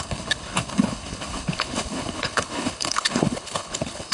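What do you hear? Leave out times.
Hooves of a half-Shetland pony mare walking on dry, hard dirt: an irregular run of soft clip-clop hoofbeats.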